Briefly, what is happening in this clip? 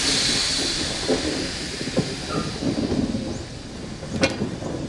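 Steam hissing loudly from a 5-inch gauge live steam model of an NSW 38 class locomotive.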